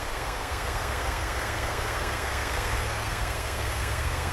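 Steady rush of water spilling over a low stone weir, with a low rumble underneath.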